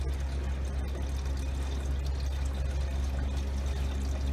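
Lobster stock pouring in a thin, steady stream through a fine-mesh tea strainer into a pot of roux.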